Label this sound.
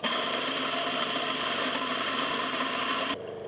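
coffee grinder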